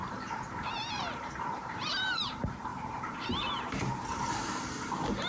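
A newborn kitten mewing, calling for its mother: four short, high-pitched cries that rise and fall in pitch, the last near the end. A sharp thump about halfway through.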